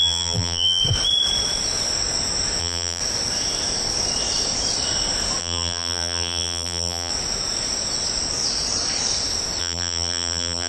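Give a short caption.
Steady high-pitched rainforest insect chorus.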